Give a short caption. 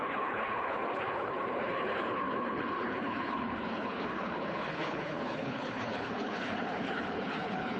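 Boeing 777-300ER's two GE90-115B turbofans at take-off power during the climb-out.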